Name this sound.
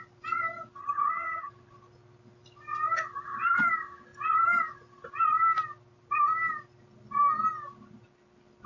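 cat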